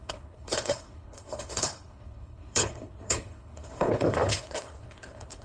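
A plastic fish bag crinkling and knocking against a glass bowl as its water is tipped out, in a few short bursts, the loudest about four seconds in.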